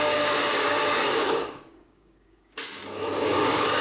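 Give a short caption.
Countertop blender with a glass jar pureeing a thick mash of habanero peppers and fruit.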